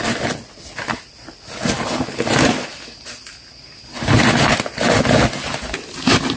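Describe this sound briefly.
Irregular rustling, crinkling and scraping of something being handled.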